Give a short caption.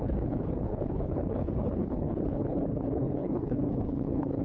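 A vehicle engine pulling under load beneath a steady rush of wind and road noise. Its note rises slowly in pitch several times as it accelerates, fading into the rush in between.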